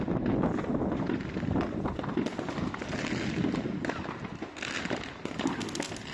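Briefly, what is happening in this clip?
Fireworks.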